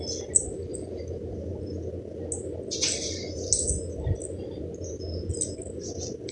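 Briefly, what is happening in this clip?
Clear plastic sheeting crinkling in short, scattered crackles as a toy is dragged over it and the cat shifts on it, over a steady low hum.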